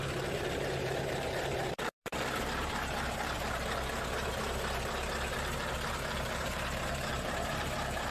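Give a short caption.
Scania R144's 14-litre V8 diesel engine idling steadily.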